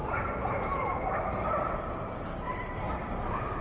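A dog yipping and whining, in short pitch-bending cries that come mostly in the first half, over a constant din of voices.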